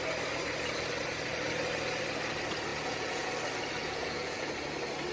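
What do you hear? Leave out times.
A vehicle engine running steadily at idle under a constant hiss.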